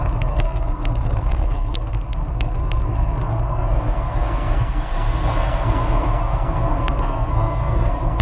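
Wind rumble and road noise on a bicycle-mounted camera while riding in traffic, with motor traffic going by. Sharp clicks and rattles come from the mount over bumps, several in the first few seconds and a couple near the end.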